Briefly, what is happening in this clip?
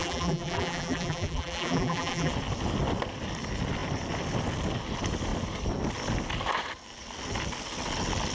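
Mountain bike riding fast down a dirt trail: wind rushing over the microphone, with tyre noise on the dirt and frequent knocks from the bike going over bumps.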